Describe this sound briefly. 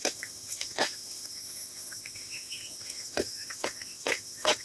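Metal spoon knocking against an aluminium pot while food is stirred in water.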